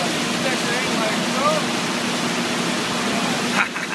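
Steady loud rushing noise of a working oil drilling rig, with a low hum running under it.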